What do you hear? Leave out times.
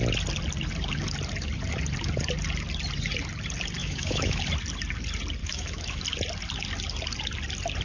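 Water trickling and splashing steadily into a koi pond: an even, unbroken trickle with small drips and splashes scattered through it.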